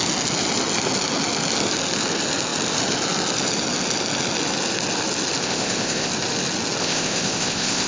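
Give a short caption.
A Christmas tree burning in a fire pit.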